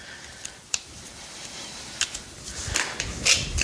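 Tools being handled on a shop floor: a sharp click about half a second in, then a run of clicks and light clunks near the end as a tape measure is picked up and handled.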